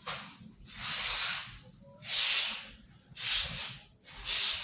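Dry birdseed mix stirred by hand in a large plastic basin: a grainy rustling of seeds that swells about once a second as the hands sweep through it.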